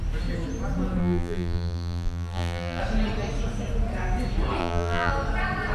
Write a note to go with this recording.
Ambience of the village, people chatting, car passing, birds. (Binaural: Dpa4060 into Shure FP24 into Sony PCM-D100)